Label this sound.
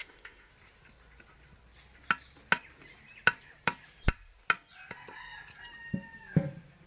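snail shell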